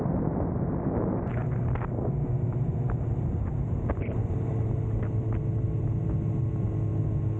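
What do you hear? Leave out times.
Suzuki GSX-R 600's inline-four engine running at a steady cruise, holding nearly constant revs, under a continuous rush of wind and road noise.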